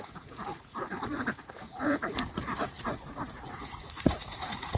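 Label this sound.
duck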